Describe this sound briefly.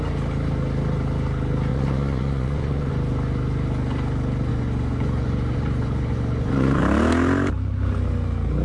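Yamaha Tenere 700's parallel-twin engine through an Akrapovic exhaust, running at steady revs.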